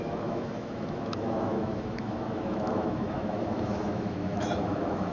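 Steady engine drone of an aircraft passing overhead.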